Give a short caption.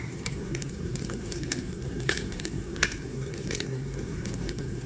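Freshly baked crusty loaf crackling faintly as its crust cools and cracks: an irregular scatter of small ticks and pops that sounds like a wood fire. A steady low hum lies underneath.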